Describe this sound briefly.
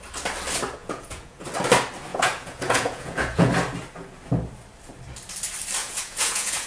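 Foil trading-card pack wrappers crinkling and tearing as packs are opened by hand, with cards rustling and shuffling, in quick, irregular crackles.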